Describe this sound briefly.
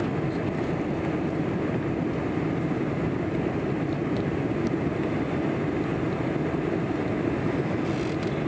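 Steady cabin noise of a Boeing 747-400 on final approach with flaps extended: engines and rushing air heard from inside the passenger cabin, a constant low rumble.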